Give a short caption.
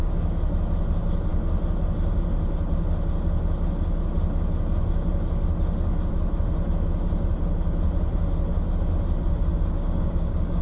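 Diesel engine of a KiHa 40 1700-series railcar, heard from inside the car, running at a steady, even hum with no change in pitch.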